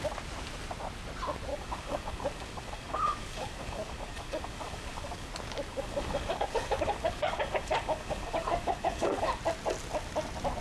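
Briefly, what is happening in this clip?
A flock of chickens clucking, many short clucks overlapping.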